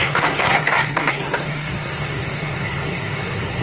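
Steady low electrical hum of several even tones, mains hum through the public-address system, following a few short clicks and crackles in the first second and a half.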